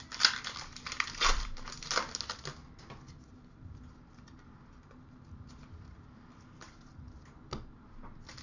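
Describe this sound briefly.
Trading cards handled in the hands.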